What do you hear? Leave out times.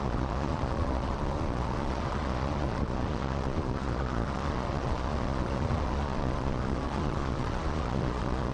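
Steady road and wind noise from a vehicle driving at highway speed.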